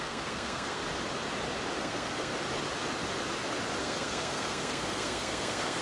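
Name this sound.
stream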